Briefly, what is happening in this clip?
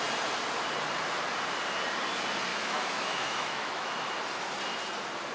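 Steady traffic noise from a busy city road, with cars and scooters passing.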